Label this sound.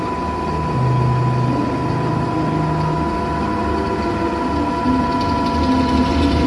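CNC drilling machine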